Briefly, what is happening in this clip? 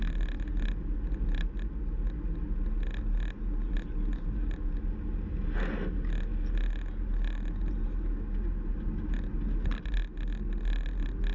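Vauxhall Astra GTC Mk6 driving along, heard from inside the cabin: steady engine and tyre road noise with a strong low rumble, broken by frequent small knocks and rattles.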